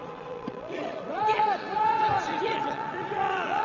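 Men shouting on a football pitch: a string of short raised calls that rise and fall in pitch.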